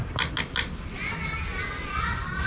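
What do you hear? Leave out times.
Background chatter of distant voices.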